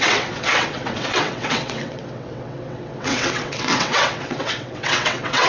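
Latex modelling balloons squeaking and rubbing in short irregular bursts as they are bent and twisted by hand, with a lull about halfway through.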